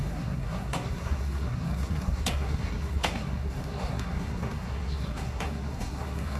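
Outdoor ambience under a stormy sky: a steady low rumble, sharp ticks roughly once a second, and a few faint short bird chirps.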